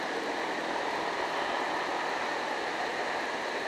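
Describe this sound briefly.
JCB JS205 tracked excavator at work: its diesel engine and hydraulics make a steady drone.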